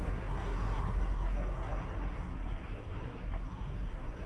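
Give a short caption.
Town street ambience: road traffic going by with people talking.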